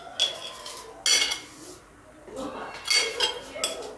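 Spoon clinking and scraping against a bowl as the last of the chermoula is spooned out over the tray: a few short, sharp clinks at irregular intervals.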